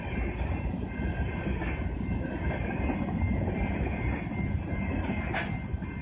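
BNSF freight train of covered hopper cars rolling through a grade crossing: a steady rumble and clatter of steel wheels on rail, with a brief sharp clank about five and a half seconds in.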